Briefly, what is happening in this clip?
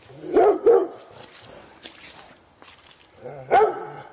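Dog barking.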